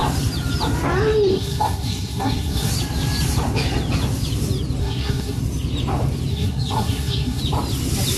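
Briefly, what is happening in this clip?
Chickens clucking over a steady low hum.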